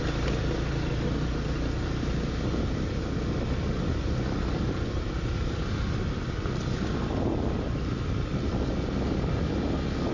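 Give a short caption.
Motorbike engine running steadily at low speed while riding a rough dirt track.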